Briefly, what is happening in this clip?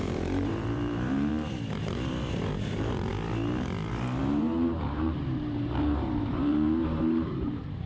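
Dirt bike engine heard from on board while riding a dirt trail.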